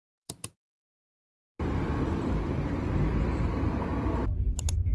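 Two short clicks, then from about two seconds in a steady hiss of outdoor street ambience with road traffic, which cuts off suddenly near the end into a quieter background with a couple of clicks.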